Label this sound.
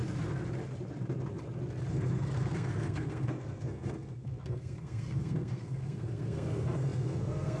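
roller coaster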